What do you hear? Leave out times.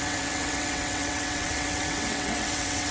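Hot-air plastic welding gun running steadily, an even airy rush with a constant whine over it, while melting polypropylene welding rod into a seam.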